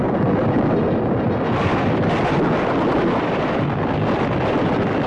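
A loud, steady rushing roar that starts abruptly, with no distinct separate shots or blasts standing out.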